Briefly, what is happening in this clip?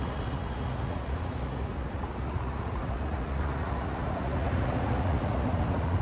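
Steady road traffic noise.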